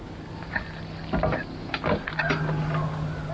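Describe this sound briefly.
Footsteps and several sharp knocks.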